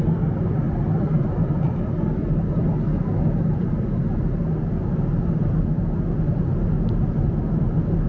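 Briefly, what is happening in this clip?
Steady cabin drone of an airliner at cruise altitude: engine and airflow noise heard from inside the cabin.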